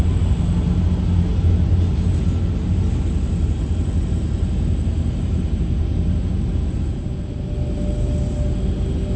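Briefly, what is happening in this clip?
Taxiing jet airliners.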